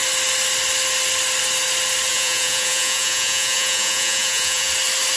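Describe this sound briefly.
Small lathe running steadily at constant speed: an even motor whine with a strong hiss, with no change in speed throughout.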